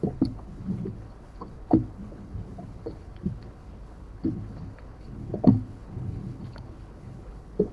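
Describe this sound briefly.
Small waves lapping and slapping against the hull of a drifting inflatable boat, coming and going irregularly, with a few sharp low knocks.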